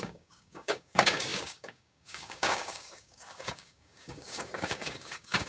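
Paper and card rustling and scraping in a series of short bursts as loose pieces of cardstock are rummaged through and handled.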